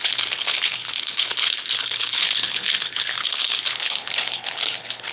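Clear plastic wrappers of ration crisp bread and biscuits crinkling as hands handle and tear them open, a dense run of sharp crackles.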